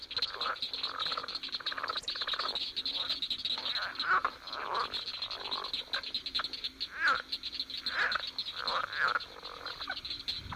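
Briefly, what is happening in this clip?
Mating chorus of many southern leopard frogs (Rana utricularia).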